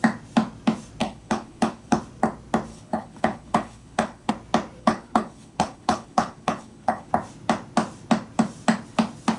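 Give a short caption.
Tok sen mallet therapy.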